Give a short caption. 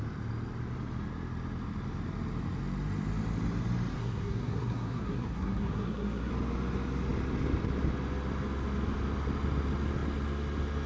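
Triumph Tiger Explorer's three-cylinder engine running on the move, heard through wind and road noise on a helmet camera.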